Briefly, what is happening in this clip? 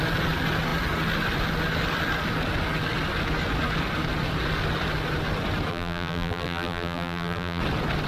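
Huanglong 600 motorcycle's inline-four engine running at a steady cruise under wind and road noise.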